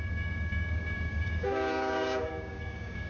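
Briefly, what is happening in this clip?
BNSF diesel freight locomotive's multi-chime air horn sounding for a grade crossing.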